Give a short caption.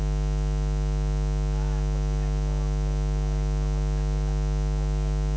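Steady electrical mains hum: a low buzz with a stack of overtones that does not change.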